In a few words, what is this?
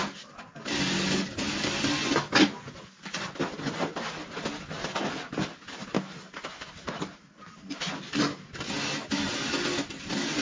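sewing machine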